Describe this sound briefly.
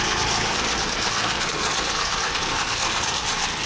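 Tractor engine running steadily under load, pulling a seedling transplanter.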